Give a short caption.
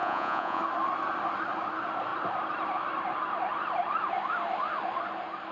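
Emergency sirens of a Scania P450 heavy rescue fire truck and an ambulance on an emergency run.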